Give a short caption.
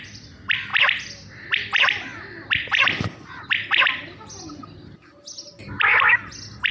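Common quail calling over and over.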